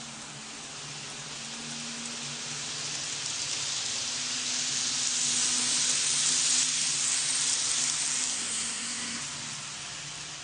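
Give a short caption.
N gauge model trains running.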